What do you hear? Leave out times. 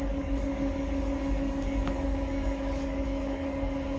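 Steady cabin hum of a SpaceX Crew Dragon capsule in orbit: its air-circulation fans and life-support equipment running, a constant mid-pitched tone over a low rumble.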